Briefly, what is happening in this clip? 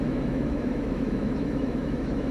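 A vehicle travelling, heard from on board.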